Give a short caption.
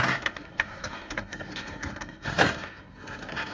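Stiga Play Off table hockey game in play: irregular clacking and rattling of the control rods and plastic players against the puck and rink, with several louder clusters of knocks.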